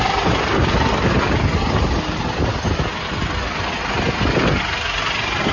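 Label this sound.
truck engine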